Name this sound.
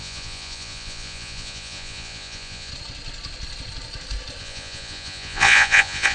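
motorcycle engine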